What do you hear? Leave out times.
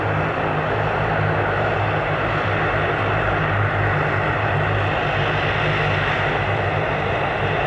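Airbus A320's twin CFM56 turbofan engines at takeoff thrust: a steady jet roar with a deep rumble as the airliner lifts off and climbs away.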